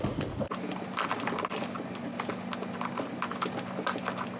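Irregular light clicks and taps of a plastic RC crawler wheel rim being squeezed by hand into a foam-filled rubber tire, with a sharper knock about a second in and another near the end.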